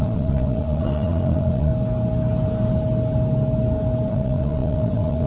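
A steady low droning hum with one constant tone held above it, unchanging throughout.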